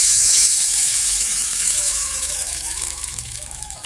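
Hot tempering oil with mustard seeds, curry leaves and dried red chillies sizzling as it is poured onto wet peanut chutney: a loud hiss that slowly dies away.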